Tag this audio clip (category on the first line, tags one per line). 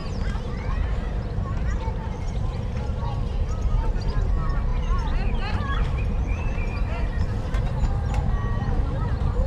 Soundscapes > Nature
birds
kids
park
playground